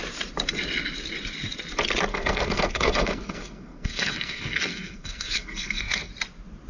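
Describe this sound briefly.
Clicking and rattling from a fishing rod's drum reel as line is unwound from it by hand, in irregular runs of quick ticks.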